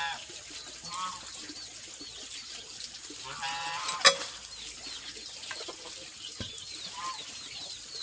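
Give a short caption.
Chickens clucking now and then, over faint high chirping.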